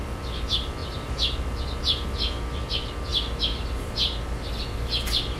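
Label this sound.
bird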